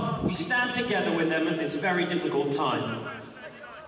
Selhurst Park - Crystal Palace FC - Crystal Palace Vs Man City crowd
Recorded at an English Premier League match between Crystal Palace and Man City. with 26,000 fans at Selhurst Park, the recording starts with a minutes silence in remembrance of local community members killed in a tram crash the week before. The recording then captures the atmosphere within Selhurst Park at various stages of the game. The ground is known in the EPL as being one of the most atmospheric, despite the limited capacity of only around 26,000. For the record Palace lost 2-1 with both Man City goals scored by Yaya Toure, in his first game back after being dropped by Pep Guardiola for comments from his agent several months beforehand.
London, UK